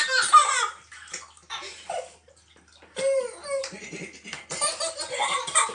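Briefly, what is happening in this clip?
Two babies laughing and giggling at each other in a bathtub, in short bursts.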